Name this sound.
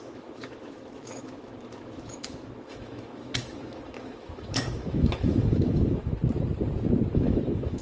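rotary hammer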